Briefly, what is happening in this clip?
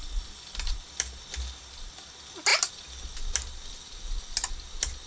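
Kitchen knife slicing tomatoes on a wooden cutting board: scattered taps of the blade on the board.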